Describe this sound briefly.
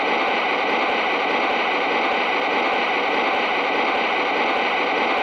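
Steady, hissy diesel engine sound from an O scale model locomotive's onboard sound system, played through a small speaker while the train stands still.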